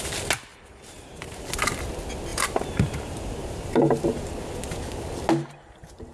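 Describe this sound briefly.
A bushcraft axe splitting a short round of wood on a chopping log.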